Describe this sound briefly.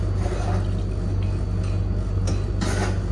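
Ice cubes and metal tongs clinking against a ceramic mug, with scattered clinks and clatter of crockery over a steady low machine hum.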